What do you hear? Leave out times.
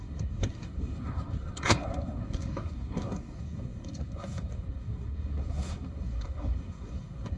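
A plastic fork clicking and scraping against plastic takeout containers at irregular moments, with a few sharper clicks, over a steady low hum inside a car.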